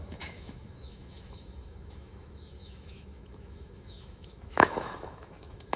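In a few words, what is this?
cricket bat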